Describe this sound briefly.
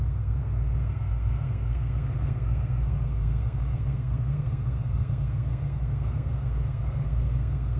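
Blue Print Engines 400 small-block Chevy V8 idling steadily through a Pypes 3-inch exhaust, a deep even rumble.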